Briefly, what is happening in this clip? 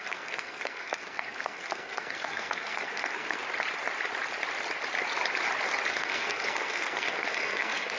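Audience applauding.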